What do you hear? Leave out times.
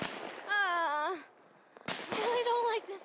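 Aerial fireworks finale.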